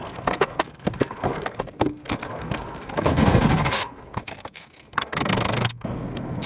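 Metal clattering and rapid clicking from hand work on a truck body's stainless fittings, with a short louder burst of rasping noise about three seconds in. The sound breaks off abruptly near the end, giving way to a steady low hum.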